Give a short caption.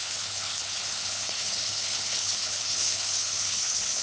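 Shredded beetroot frying and sizzling in oil in a clay pot while a wooden spoon stirs it.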